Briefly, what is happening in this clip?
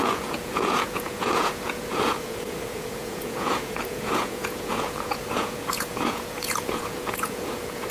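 A person biting into and chewing half of a Fazer Domino Mini sandwich biscuit.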